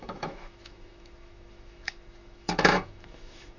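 Soft rustle of gathered cotton fabric being handled. About two and a half seconds in comes a brief metallic clatter of dressmaking scissors on a wooden tabletop.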